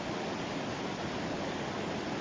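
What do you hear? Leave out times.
Athirappilly Falls, a wide river waterfall cascading over rock, giving a steady, loud rush of falling water.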